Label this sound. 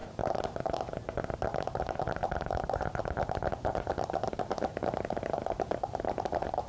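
tapping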